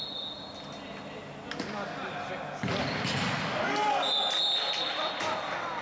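Referee's whistle blown twice in a large sports hall: a blast of about a second at the start and a longer one near the end. A ball thuds on the hard court floor in between.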